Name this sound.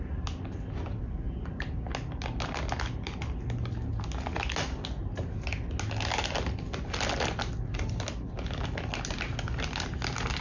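toy wrapper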